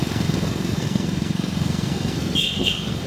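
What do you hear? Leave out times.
Motorcycle being ridden along a road, its engine and the wind noise on the microphone making a steady loud din.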